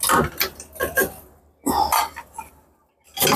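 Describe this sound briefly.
A metal ladle scraping and clinking against a ceramic bowl as blanched chicken pieces are pushed from the bowl into a steel pot of broth, in four short bursts.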